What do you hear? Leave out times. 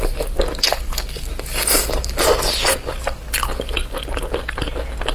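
Close-miked biting and chewing of crisp fried skewer food, a quick run of crunches one after another.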